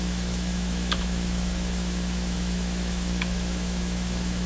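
Steady electrical hum and hiss of the recording's noise floor, with two faint short clicks, one about a second in and one past the three-second mark.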